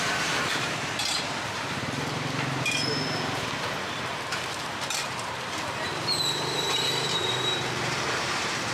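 Metal spoons and ladles clinking against stainless steel bowls as desserts are scooped into plastic bags, several sharp clinks, one ringing on for about a second. Underneath runs a steady street-market background of traffic and distant voices.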